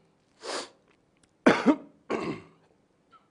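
A man clearing his throat and coughing: a short breath about half a second in, then two short coughs around one and a half and two and a half seconds in.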